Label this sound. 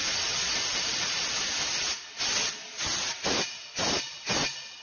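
spray nozzle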